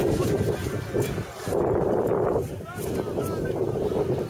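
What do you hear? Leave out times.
Wind buffeting the microphone with an uneven low rumble, over spectators' voices and short calls around the arena.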